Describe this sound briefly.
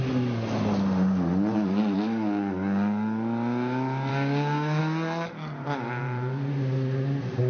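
Race car engines on a dirt course, revving up and down over and over, their pitch climbing as they accelerate and dropping off again several times.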